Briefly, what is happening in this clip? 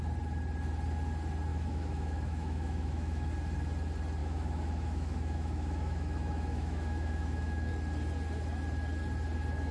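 Open passenger boat's engine running steadily underway: a deep, even drone with a steady higher whine over it.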